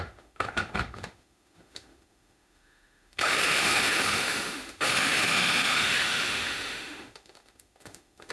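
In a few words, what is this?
food chopper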